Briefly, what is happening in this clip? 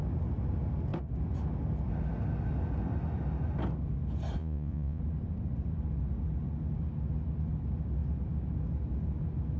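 Cabin noise in an Airbus A350-900 lifting off and climbing: its Rolls-Royce Trent XWB engines at takeoff thrust and the rush of air make a steady, loud, low-pitched roar.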